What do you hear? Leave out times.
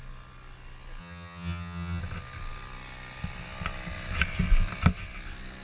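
Small Mariner outboard motor running steadily, pushing the inflatable and its towed canoe through the water.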